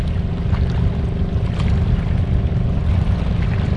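Outdoor seaside ambience on a rock breakwater: a steady low rumble with a faint, even hum over it, and a few faint ticks.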